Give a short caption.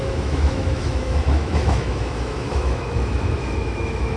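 Seibu 2000 series electric train running, with a steady motor and gear whine that slowly falls in pitch as the train slows, over rumbling wheel and rail noise.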